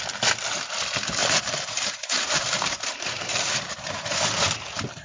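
Plastic mailing bag being torn open and handled, an irregular crinkling and crackling with short tearing snaps.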